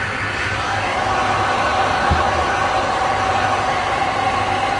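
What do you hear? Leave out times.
Heat gun running steadily, a constant whine under a rush of blown air.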